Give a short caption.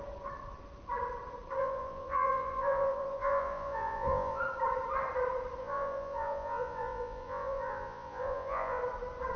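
Scent hounds giving tongue on a fox's track.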